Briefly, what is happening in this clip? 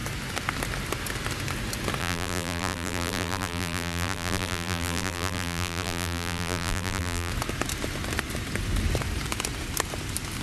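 Heavy rain falling steadily, with many close drops striking and a low rumble underneath.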